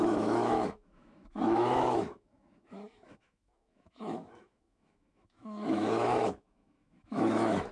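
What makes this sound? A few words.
animal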